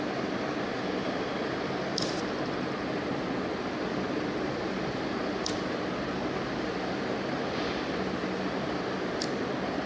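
Steady room hiss with a faint hum, broken by three brief, sharp clicks spaced a few seconds apart.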